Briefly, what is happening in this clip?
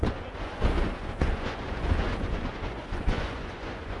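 Force 6 wind buffeting the microphone of a sailing yacht at sea, a loud low rumble that gusts up and down with a few sharp knocks, over the rush of water past the boat.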